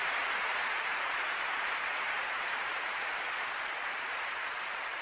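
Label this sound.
noise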